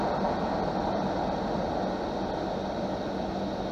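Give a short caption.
Automatic car-wash cloth brushes rotating and scrubbing against the car body, heard from inside the cabin as a steady, muffled rushing noise over a low hum.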